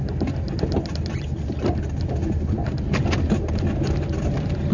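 Car engine running and tyre noise heard from inside the cabin while driving, a steady low hum with scattered small clicks and knocks.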